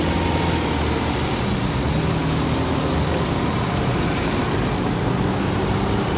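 Cars driving over a railway level crossing: a steady wash of engine and tyre noise.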